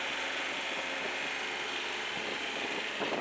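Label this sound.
diesel engine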